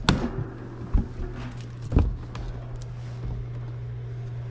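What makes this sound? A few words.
handling noise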